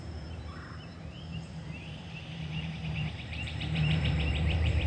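A songbird singing a run of short high chirps that come faster and faster toward the end, over a steady low hum.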